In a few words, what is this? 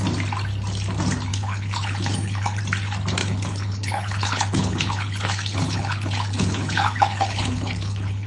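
water splashing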